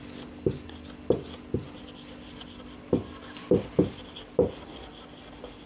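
Marker pen writing on a whiteboard: a string of short, sharp, irregular strokes as the letters are written, a few louder than the rest about three and a half to four and a half seconds in.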